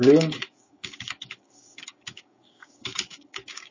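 Typing on a computer keyboard: quick, irregular keystrokes in short runs, after a brief spoken word at the start.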